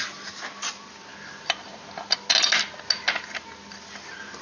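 Light metallic clicks of steel cylinder bolts being handled and set into the bolt holes of a two-stroke jet-ski engine's cylinder block: a few scattered clicks, a quick rattle of several clicks about two and a half seconds in, then a couple more.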